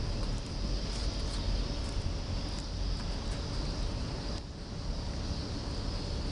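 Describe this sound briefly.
Steady outdoor urban background noise.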